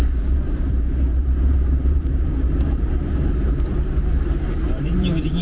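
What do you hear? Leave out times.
Steady low rumble of a small car's engine and tyres heard from inside the cabin while driving, with voices talking over it.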